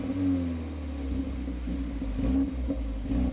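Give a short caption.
BMW 330i (G20) 2.0-litre turbocharged four-cylinder engine idling with its exhaust close by, blipped again and again: short revs that rise and fall back to idle, often two in quick succession.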